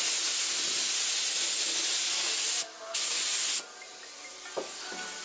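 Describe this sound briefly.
Compressed-air gravity-feed spray gun spraying primer: a steady, loud hiss of air and atomised paint that cuts out briefly a few times.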